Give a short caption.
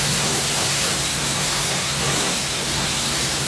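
Self-serve car wash spray wand hissing steadily as it mists clear coat conditioner over a car, with a steady low hum underneath.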